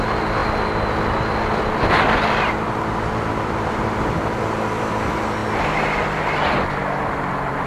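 Engine and road noise of a moving vehicle heard from the vehicle itself: a steady engine hum under a continuous rush of tyre and wind noise. The noise swells louder about two seconds in and again around six to seven seconds, and the engine note shifts to a new steady pitch about six seconds in.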